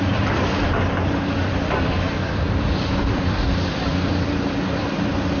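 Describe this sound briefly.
Doosan tracked excavator's diesel engine running steadily at a construction site.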